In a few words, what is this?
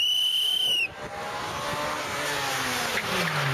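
rally car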